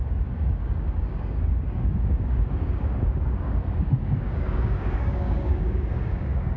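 Wind buffeting the microphone, with a low, steady rumble from a distant freight train. The sound cuts off abruptly just before the end.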